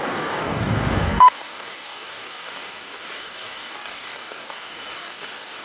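Static hiss with a low rumble swelling under it, cut off about one and a half seconds in by a short, loud, high beep. After the beep a fainter hiss with light crackles carries on.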